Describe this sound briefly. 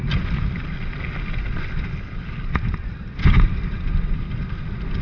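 Mountain bike descending fast on a gravel and dirt singletrack: a continuous rumble of tyres on the trail mixed with wind on the microphone, broken by frequent knocks and rattles of the bike over bumps.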